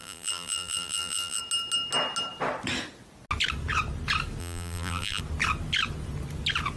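A wine glass tapped in quick succession, about seven strikes a second, each strike ringing at the same clear pitch, stopping about two seconds in. After a break, a small yellow parakeet chirps a run of about ten short calls, each falling in pitch.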